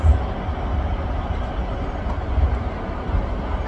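Dull low thumps of a child's fists pounding a woman's back as a massage, irregular, over a steady low rumble.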